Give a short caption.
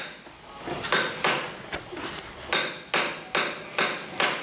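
Woodcarving gouge being tapped into a wooden panel with a mallet.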